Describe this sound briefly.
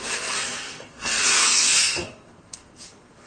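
Steam iron pressing a folded fabric edge: light taps and rustles.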